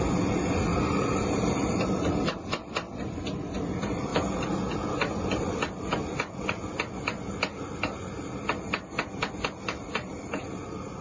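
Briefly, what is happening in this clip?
Stick welding on a steel sleigh frame.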